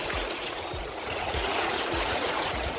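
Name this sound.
waves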